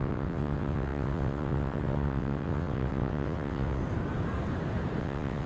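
Steady wash of ocean surf breaking along a sandy beach, with wind rumbling on the microphone.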